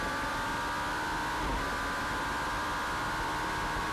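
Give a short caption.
2003 Yamaha R1's inline-four engine at high revs, its pitch climbing slowly as the bike accelerates.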